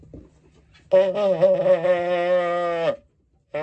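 A trumpet blown as a call to bring the pigeons in to the loft: one long steady note of about two seconds, then a second note starting near the end.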